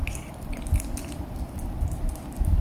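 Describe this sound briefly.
Golden British shorthair kitten licking lickable paste from a squeeze-tube cat treat: a steady run of small wet smacking clicks, with occasional dull low thumps.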